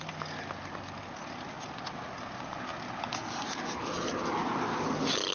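Bicycle riding on asphalt: a steady rush of tyre and wind noise on the microphone, with scattered clicks and rattles from the handheld camcorder. The noise grows louder toward the end, with a brief hiss near the end.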